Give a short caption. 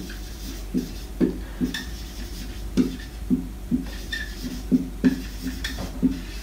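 Dry-erase marker writing on a whiteboard: a string of short, irregular strokes as a line of words is written out.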